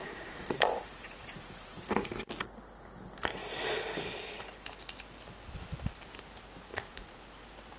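Lock picking in a brass Viro 50 mm cylindrical padlock: a stiff pick ticks and scrapes against the pins while a top-of-keyway tension wrench holds the plug. The result is scattered quiet metallic clicks, with a short scrape about three and a half seconds in.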